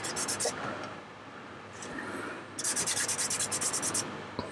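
Fingertip rubbing pastel pigment onto the painted plastic surface of a scale model's wing in quick back-and-forth strokes, faint. There is a short burst of strokes at the start, then a pause of about two seconds, then another fast run of strokes.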